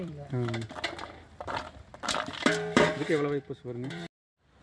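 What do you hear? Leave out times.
Repeated sharp clicks and clinks with a person's voice over them.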